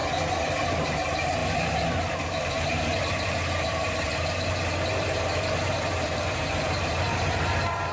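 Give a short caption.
Hot-rodded engine of a lowered, hood-scooped late-1960s Chevrolet pickup idling steadily as the truck rolls slowly past.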